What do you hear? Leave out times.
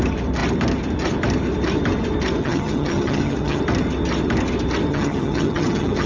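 Cold forging machine (cold header) running as it forms cylindrical needle bearing rollers.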